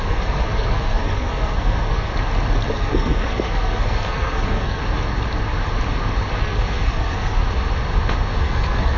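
Pool water sloshing and lapping as a person in a clothed tracksuit moves through a shallow inflatable pool, over a steady low rumble.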